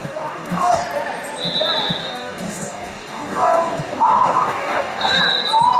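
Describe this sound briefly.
Wrestling shoes squeaking on the mat as two wrestlers hand-fight and shuffle on their feet, three short high squeaks among them, with voices calling out in a large echoing hall.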